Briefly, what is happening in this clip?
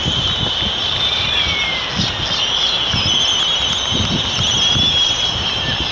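Chorus of seabird calls from an albatross colony: many high, wavering calls overlapping without a break.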